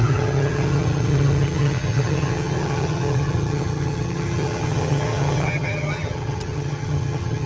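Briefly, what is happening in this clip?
Can-Am Maverick 1000 side-by-side's V-twin engine, heard from inside the open cab, pulling hard through sand with the revs rising and falling.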